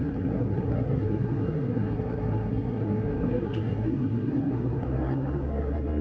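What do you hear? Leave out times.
Motorcycle engines running steadily while riding in a group, with wind noise on the microphone.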